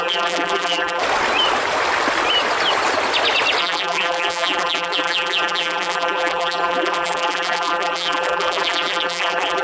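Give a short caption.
Small songbird calling over a steady rushing hiss.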